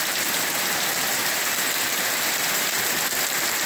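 Steady rain falling, with sharp ticks of single drops scattered through it.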